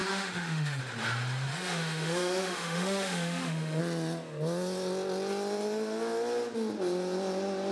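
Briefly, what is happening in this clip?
Rally cars at full throttle on a tarmac stage: one car's engine revs hard.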